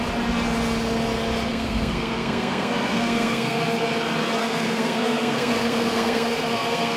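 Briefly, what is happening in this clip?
Racing go-kart engines running as the karts race around the track: a steady, unbroken engine drone.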